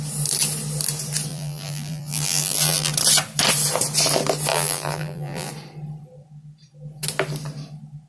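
Paper pages of a booklet being turned by hand, rustling for about five seconds, then one short rustle near the end.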